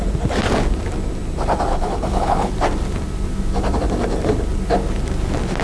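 Pen scratching on paper as a person writes, with a few brief light ticks and taps toward the end.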